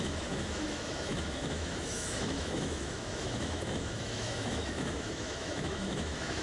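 Autorack freight cars rolling past close by: a steady noise of steel wheels running on the rails.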